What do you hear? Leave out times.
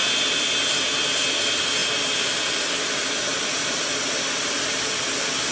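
Portable table saw running as a long wooden board is fed through the blade, a loud steady whine.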